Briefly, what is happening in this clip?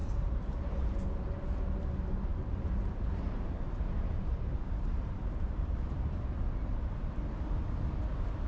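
Urban street ambience: a steady low rumble of traffic, with the faint hum of a passing engine now and then.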